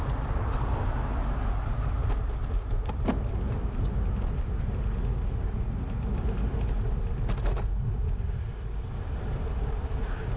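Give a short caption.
Steady wind rush and low road rumble picked up by a camera riding on a moving vehicle.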